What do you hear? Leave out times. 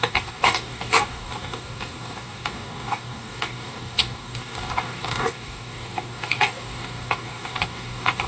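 Scattered sharp clicks and taps, irregular in timing, from a Phillips screwdriver working the small screw of a netbook's plastic memory-compartment cover.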